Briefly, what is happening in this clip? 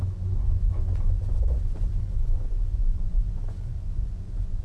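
Low, steady rumble inside a moving Agamatic gondola lift cabin riding along the haul rope on its descent.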